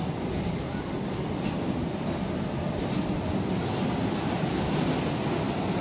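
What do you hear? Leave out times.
Kiddie track-ride cars running along their elevated steel track: a steady rumble of wheels on the rails, with a few faint clicks.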